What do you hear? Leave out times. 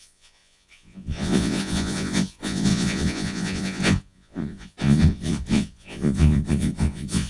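Hand-sanding small cast-resin figures with sandpaper: rasping rubbing strokes in runs that stop and start, with short pauses.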